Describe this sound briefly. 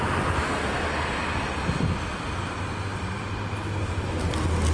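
Natural-gas (CNG) city transit buses running at the curb and in street traffic, their engines giving a low steady hum.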